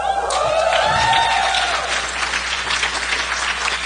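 Audience applauding, with several voices cheering over the clapping in the first two seconds.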